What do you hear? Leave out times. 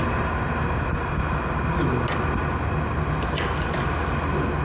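Sharp clinks of a wrench on a lathe's four-way tool post bolt as the cutting tool is reset, several short clicks at uneven intervals over a steady low machine hum.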